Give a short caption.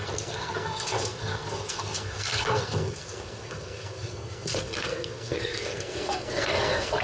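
Shallow bathwater in a tub splashing and sloshing in irregular bursts as a ferret moves about in it.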